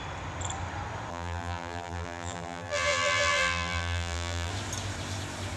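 A vehicle horn honks once, a single short note of just under a second about three seconds in, over a steady low background rumble.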